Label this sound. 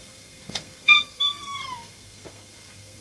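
cat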